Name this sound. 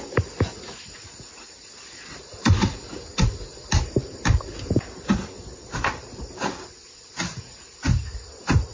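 hoe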